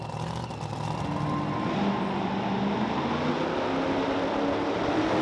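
Super modified two-wheel-drive pulling truck's engine running hard under load, its pitch climbing and its level rising as the truck pulls the weight sled.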